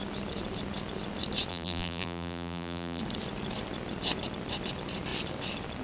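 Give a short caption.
A knife cutting and scraping raw chicken meat away from the thigh bone, making irregular small wet clicks and crackles.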